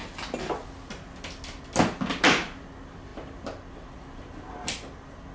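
Handling noises as an LED work light is set up and switched on: a string of sharp clicks and knocks, the loudest cluster about two to two and a half seconds in, with a lone click near the end.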